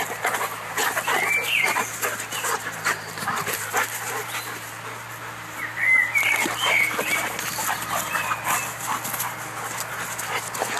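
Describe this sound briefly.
Two dogs play-fighting on grass: scuffling and panting.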